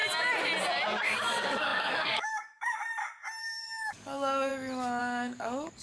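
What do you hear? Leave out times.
A group of girls laughing hard and shrieking, many high voices sliding up and down at once.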